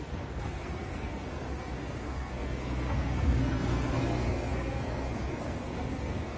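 Steady rushing of a river in flood, its swollen muddy water running fast. A low rumble swells up about three seconds in and fades again a couple of seconds later.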